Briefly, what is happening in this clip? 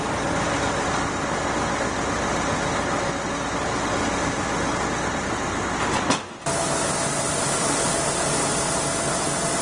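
John Deere tractor engine growing louder as it pulls up.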